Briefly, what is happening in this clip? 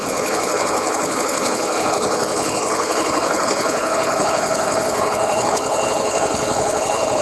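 Richpeace computerized pattern sewing machine stitching: the needle bar runs at a rapid, even stroke over a steady motor whine.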